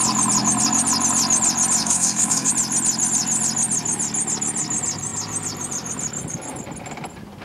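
Small stationary engine on a trailer running steadily, with a fast high chatter over the low engine note; the sound fades toward the end and the chatter stops short.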